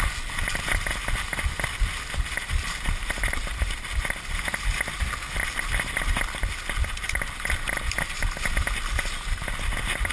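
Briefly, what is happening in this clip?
Mountain bike riding over a dirt forest trail: a constant low rumble of tyres and bumps, with many small rattles and clicks from the bike.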